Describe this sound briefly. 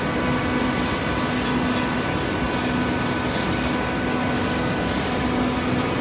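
Automatic horizontal hydraulic baler running: a steady motor and pump hum with a held whine.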